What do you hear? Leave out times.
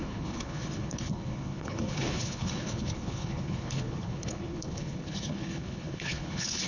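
Small scattered clicks and rattles of a car's blower-motor resistor and its plastic wiring plug being handled, over a low steady hum.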